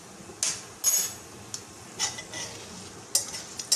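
Flat metal spatula scraping and clinking against a metal karahi as whole spices are stirred in hot oil. There are about seven short knocks and scrapes with a brief metallic ring, the loudest a little over a second in.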